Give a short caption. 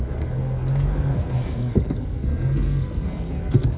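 Four-wheel-drive vehicle's engine running, heard from inside the cab, its low note swelling and easing while the vehicle is stuck in mud. Scattered short knocks sound through it.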